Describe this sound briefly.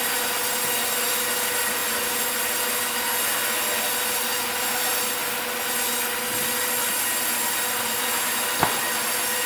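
Sawmill running: a saw cutting wood, a constant rasping noise over a steady machine hum. A few sharp knocks break through it.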